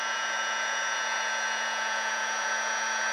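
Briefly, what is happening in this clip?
Handheld electric air pump running with a steady whir, blowing air through the valve of an inflatable camping sleeping pad to inflate it.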